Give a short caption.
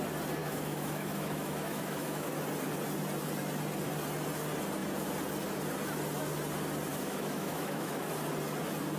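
A train in motion: an unbroken, loud rushing noise with a constant low hum underneath.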